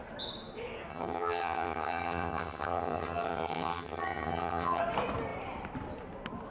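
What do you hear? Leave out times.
Basketball being dribbled on a hardwood gym floor during play, with voices shouting and talking throughout, echoing in the large gym.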